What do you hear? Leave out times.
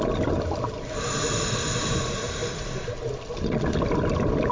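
Scuba regulator breathing underwater.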